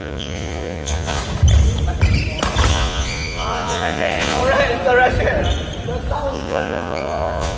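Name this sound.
badminton racket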